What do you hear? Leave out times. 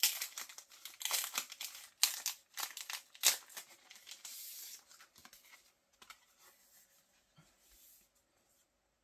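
Paper and thin wrapping rustling and crinkling as hands unwrap and handle packaged paper items.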